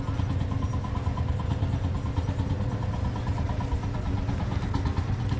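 Vintage tractor engines running steadily, with no break or change in pitch.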